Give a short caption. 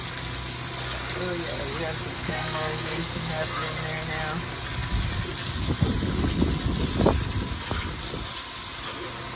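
Food frying in a skillet on a Coleman camp stove.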